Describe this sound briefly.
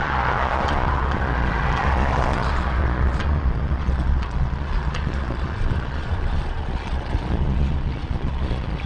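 Wind buffeting a bike-mounted microphone while riding, a steady low rumble, with passing car tyre noise swelling and fading several times.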